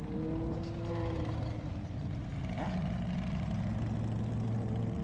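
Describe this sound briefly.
Loud exhausts of classic cars and motorcycles driving past one after another, with engines revving and the engine notes rising and falling as each goes by.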